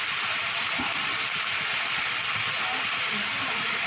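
Pork pieces and onions sizzling steadily as they fry in an aluminium pan.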